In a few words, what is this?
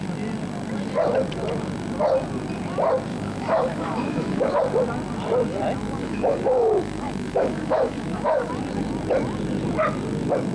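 dog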